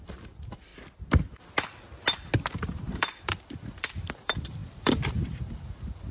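Mason's hammer striking stone, about eight sharp, irregular knocks, some with a short ring, as stone is worked for the wall.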